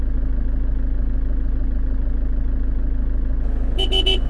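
A steady low hum, with three quick phone-camera shutter clicks in a row about four seconds in.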